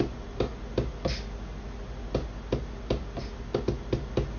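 Fingers tapping the rubber pads of a Maschine Mk3 drum controller: about a dozen quick, irregular taps with a short pause near the middle.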